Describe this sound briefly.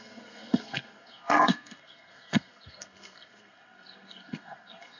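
A long-handled pick striking down into dry, stony soil while digging a hole: about eight irregular blows with gritty crunches.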